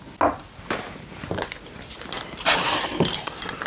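A knock as a paint tin is set down on a wooden worktop, followed by scattered light clicks and soft handling sounds around a plastic roller tray.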